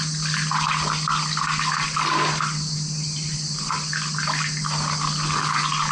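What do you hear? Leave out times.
Engine coolant poured from a jug through a plastic funnel into a radiator filler neck, gurgling and splashing in uneven spurts as the radiator fills.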